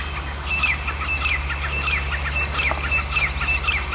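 Birds calling: a run of short, high, downward-slurred notes, about three a second, over a low steady hum.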